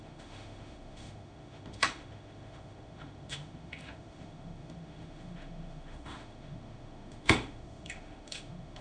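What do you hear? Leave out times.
A person eating lobster and stir-fried noodles: soft chewing and sucking of meat from a lobster leg, with a few sharp clinks of a fork against the plate.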